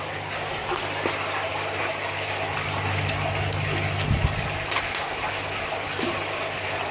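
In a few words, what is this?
water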